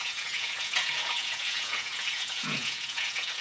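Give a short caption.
Battered fish pieces frying in a large pan of hot oil: a steady sizzle with fine crackling.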